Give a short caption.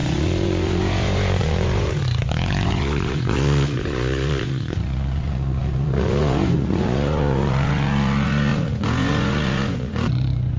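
Quad ATV engines revving hard under load, pitch rising and falling again and again as the throttle is worked.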